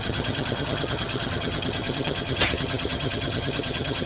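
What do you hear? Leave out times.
Small Wiggers model Stirling hot-air engine running: a faint, fast, even mechanical clatter.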